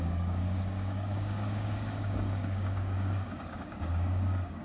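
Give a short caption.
Heavy diesel engine of earthmoving equipment running close by with a strong low drone.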